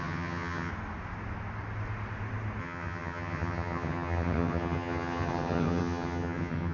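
Boeing 737-700's twin CFM56-7B turbofans at takeoff power, a steady loud jet noise with a deep hum underneath as the airliner rolls, rotates and lifts off. The hum grows a little louder about four and a half seconds in, around lift-off.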